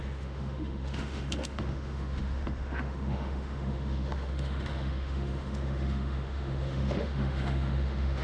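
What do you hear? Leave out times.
Water sloshing and splashing around a kayak over a steady low engine-like hum, with scattered clicks and knocks, while a hooked bonito is played on rod and reel.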